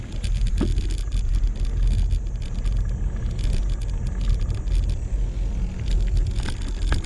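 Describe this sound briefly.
Mountain bike riding over a dirt trail: knobby tyres crunching on the dirt, with the chain and frame clicking and rattling over bumps and a steady low rumble on the camera microphone.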